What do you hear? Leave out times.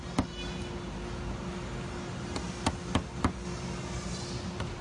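A hammer taps a thin scraper driven into the cut along the wooden beading of a door panel, working the bead loose.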